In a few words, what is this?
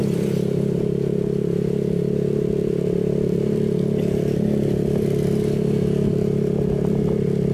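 motorcycle engine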